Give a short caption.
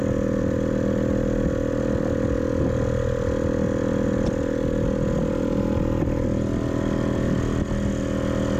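Hirth F-23 two-stroke twin engine of a Quicksilver MX Sport ultralight idling steadily with its propeller turning.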